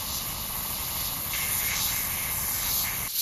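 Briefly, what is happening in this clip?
Gravity-feed airbrush spraying paint, a steady hiss of air.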